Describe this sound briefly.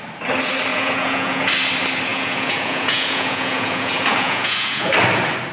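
Automatic chain-link fence weaving machine running through its repeating cycle.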